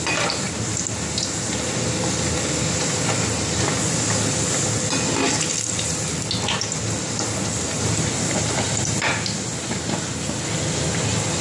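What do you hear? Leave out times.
Urad dal kachori deep-frying in hot oil in a kadai: a steady sizzle, with a few sharp taps of a slotted spoon against the pan as it presses and turns the kachori.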